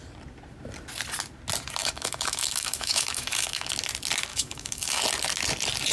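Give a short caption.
Foil wrapper of an O-Pee-Chee Platinum hockey card pack being torn open and crinkled by hand.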